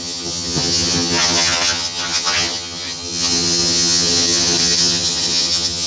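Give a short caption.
Eggs frying in a skillet under a layer of shredded cheese: a steady sizzle.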